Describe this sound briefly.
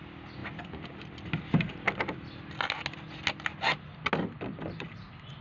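Scissors cutting through a thin, clear plastic drink bottle. The blades snip and the plastic crackles and crinkles in irregular sharp clicks as the cut is worked around the bottle.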